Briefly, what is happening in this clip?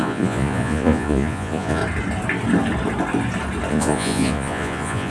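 Voices and a steady background noise.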